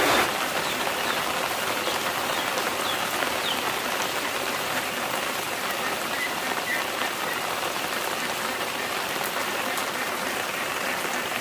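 Steady rain falling, an even hiss dotted with faint drop ticks. Near the end it cuts off suddenly, leaving only a faint low hum.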